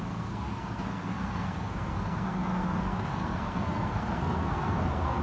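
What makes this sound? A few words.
ambient noise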